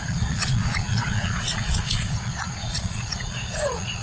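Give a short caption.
Macaques biting and chewing cucumber, crisp scattered clicks over a low outdoor rumble.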